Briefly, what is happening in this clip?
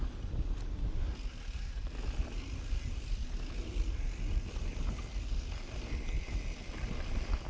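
A mountain bike riding fast down dirt singletrack: steady wind rumble on the microphone and tyre noise over the trail, broken by scattered sharp knocks and rattles from the bike.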